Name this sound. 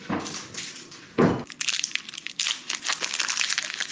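snack wrapper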